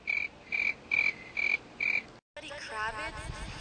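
Telephone disconnect tone: short, high, evenly spaced beeps about twice a second, the sign that the other party has hung up. The beeps stop abruptly about two and a half seconds in.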